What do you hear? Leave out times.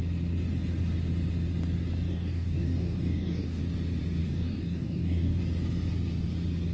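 Small private plane's engine droning steadily, heard inside the cabin: a strong, even low hum under a constant rush of air.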